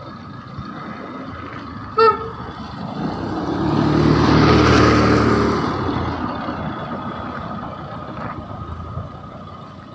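A short horn toot about two seconds in. Then a motorcycle passes close by, its engine and tyre noise rising to a peak and fading away.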